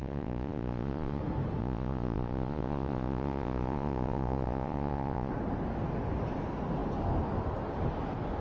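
Steady low rumble and hiss of city street noise, with a faint whine that comes in about three and a half seconds in and again near the end.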